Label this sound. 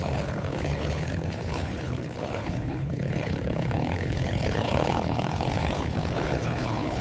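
dirt bike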